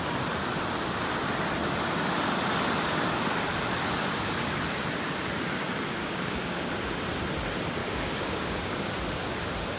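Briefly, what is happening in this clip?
Steady rushing noise of ocean surf breaking on a sandy beach, mixed with wind on the microphone.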